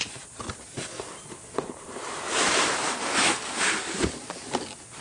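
Packaging being handled: plastic wrap crinkling and a cardboard box rustling, with scattered sharp clicks and crackles. A louder stretch of rustling comes about halfway through.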